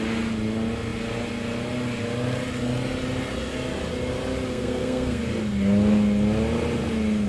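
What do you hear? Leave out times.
Off-road 4x4's engine revving hard under load.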